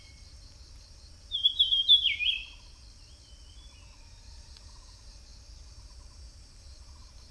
顏氏牧場, 埔里鎮桃米里 - Bird sounds
Bird sounds
Binaural recordings
Sony PCM D100+ Soundman OKM II